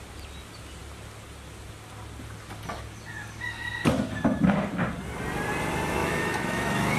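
A rooster crows briefly about three and a half seconds in, followed by a few sharp knocks. From about five and a half seconds a circular saw runs, its whine rising in pitch near the end.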